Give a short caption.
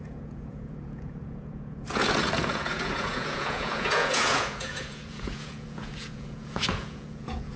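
Rubber-band-powered spool car let go on a concrete floor.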